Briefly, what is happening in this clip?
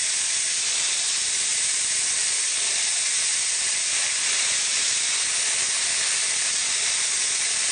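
Air plasma cutter torch cutting steadily through half-inch steel plate: a continuous even hiss of the plasma arc and air jet. The machine is running on 110 volts, so the cut goes slowly at the limit of its capacity.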